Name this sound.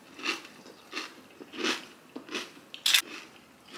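chewing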